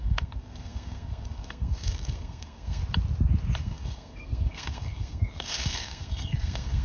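Footsteps on a concrete driveway with an uneven low rumble of handling on a handheld phone's microphone as it is carried along a pickup truck. There are scattered light clicks, and a few short high chirps in the second half.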